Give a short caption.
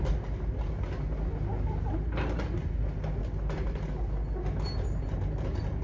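Yanmar B50-2 mini excavator travelling on its tracks, its diesel engine running steadily, with knocks and clanks from the undercarriage.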